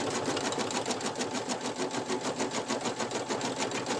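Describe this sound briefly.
Brother NV2600 computerized embroidery machine stitching rapidly.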